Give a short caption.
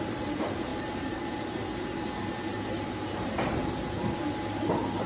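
Granite flaming machine running: a steady, loud noise from its gas burners and slab conveyor. A thin steady whine runs through the first two-thirds, and there are a few sharp knocks as stone slabs move along.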